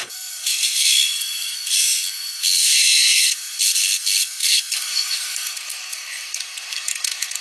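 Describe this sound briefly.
A few clicks of handling.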